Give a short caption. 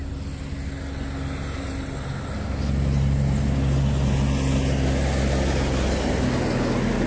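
Highway traffic passing close by.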